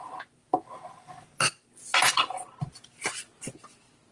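Hands handling cardstock and craft supplies on a cutting mat: a handful of light taps and clicks, the loudest a short cluster about two seconds in, with faint paper rustle between.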